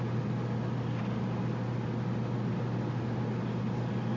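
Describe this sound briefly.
Steady low room hum from a fan, with a few light taps and clicks of clay tools against the wooden work table.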